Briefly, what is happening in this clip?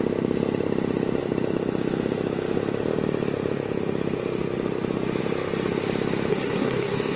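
Engines of large radio-controlled model warbirds running on the ground.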